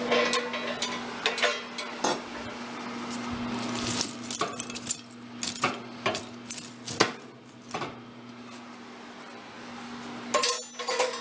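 Iron fireplace tools clanking and clinking against their stand and the wood stove: an irregular string of sharp metallic knocks, with a quieter stretch in the middle and another cluster of clanks near the end.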